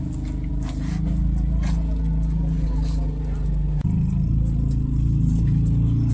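Dough being kneaded by hand in a metal bowl: soft squelches and pats about once a second, over a steady low rumble that is the loudest sound.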